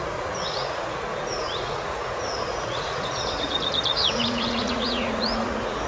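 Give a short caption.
Outdoor ambience of small songbirds singing in short high chirps and trills over a steady background rush.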